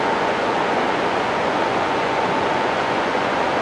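Steady hiss with a faint, steady high tone running under it: the background noise of a studio or broadcast with no one speaking.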